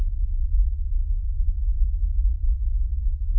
second recording of the subsonic sound of the sound and light installation by finnbogi petursson